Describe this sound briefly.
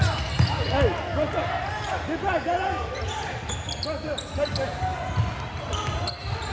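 A basketball bouncing on a gym floor, with many overlapping voices of players and spectators echoing around a large gymnasium.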